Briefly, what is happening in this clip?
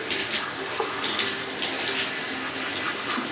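Handheld shower sprayer running, water spraying onto a wet dog's coat and draining into a bathtub, a steady hiss with a few brief louder splashes.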